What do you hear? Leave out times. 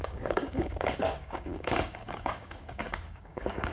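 Die-cut cardboard pieces of a board game's birdhouse dice tower being punched out of their punchboard: irregular snaps and crackles of cardboard.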